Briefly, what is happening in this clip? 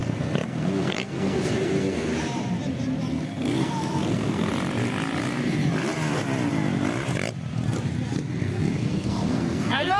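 Motocross dirt bike engines revving and changing pitch as the riders race round the track.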